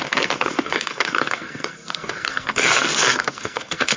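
Printed paper wrapping of a fireworks cake box crinkling under the fingers, with a louder rip of the paper about three seconds in as it is torn open.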